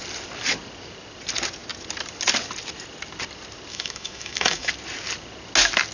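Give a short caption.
Dry palm fronds crackling and tearing as they are gathered and shredded into fire kindling.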